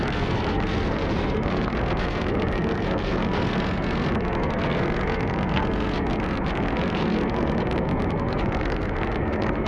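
Steady riding noise from a Yamaha WR155 motorcycle at cruising speed on a wet road: wind rush on the camera microphone over the single-cylinder engine running at an even pace.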